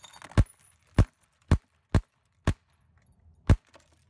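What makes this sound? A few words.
BB pistol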